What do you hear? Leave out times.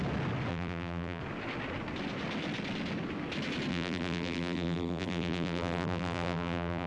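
Battle sounds on a 1940s film soundtrack: a continuous din of explosions and gunfire from the bombardment of a city.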